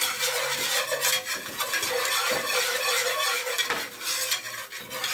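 Metal wire whisk stirring and scraping a thick butter-and-flour roux in a nonstick pan, in quick rough strokes, with a steady hum underneath.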